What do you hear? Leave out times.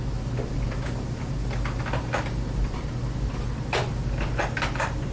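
Scattered computer mouse and keyboard clicks, about eight short sharp ones, over a steady low electrical hum.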